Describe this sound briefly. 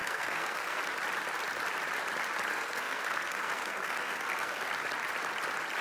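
Theatre audience applauding, with the cast on stage joining in.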